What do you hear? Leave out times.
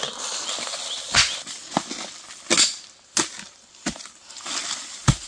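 Hoe blade chopping into soil while digging out a bamboo shoot: about six sharp, irregular strikes.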